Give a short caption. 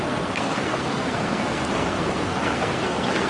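Steady rush of water from a waterfall and its river, with small splashes and drips ticking over it here and there.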